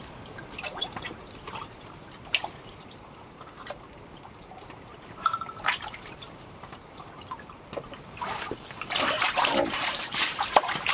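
Water splashing and dripping as a big whitefish is hauled up through the ice hole. About nine seconds in, louder wet slapping as the fish flops on the ice.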